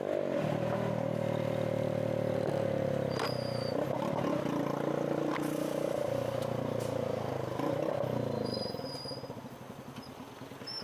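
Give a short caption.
Honda motorcycle's engine running under the rider as the bike moves through traffic.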